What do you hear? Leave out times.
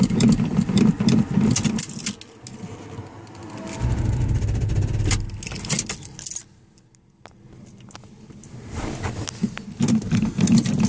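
Starter cranking a cold Chevy engine in two long attempts.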